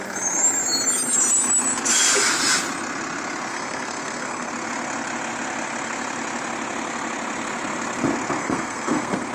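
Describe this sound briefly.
Mack refuse truck's diesel engine idling steadily at the curb.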